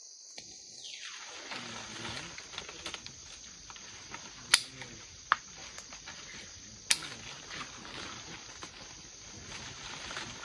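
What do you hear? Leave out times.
Insects chirring in a steady, high, even drone, with leaves rustling and scattered sharp snaps and clicks as citrus fruit is pulled from the branches by hand.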